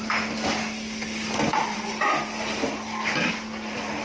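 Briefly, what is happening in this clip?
Knocks and clatter of kitchenware and plastic containers on a metal shelf rack as a toddler grabs and shakes them, several separate knocks with short ringing.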